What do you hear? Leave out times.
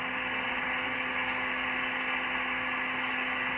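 Steady static hiss from a two-way radio's speaker on an open channel, cut off above the voice band, with a steady hum under it and a few faint clicks.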